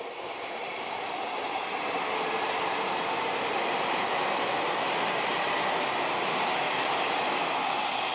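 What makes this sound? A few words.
train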